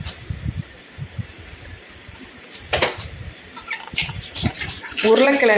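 Coffee-powder water boiling in an iron pan around freshly added grated potato, bubbling faintly with small pops and crackles. A single sharper knock about three seconds in.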